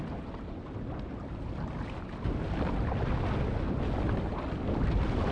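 Rough ocean water churning and splashing around a small boat, with wind buffeting the microphone as a low rumble. The water gets louder about halfway through as the sea turns to whitewater.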